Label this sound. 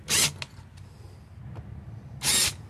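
impact driver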